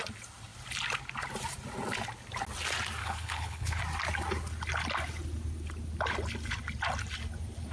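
Footsteps swishing and rustling through tall grass and sedge, in irregular brushing strokes, with a low steady hum underneath from about two and a half seconds in.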